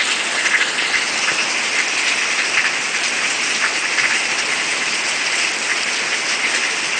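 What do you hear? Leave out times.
A steady rain downpour: a continuous hiss dotted with many separate drop hits.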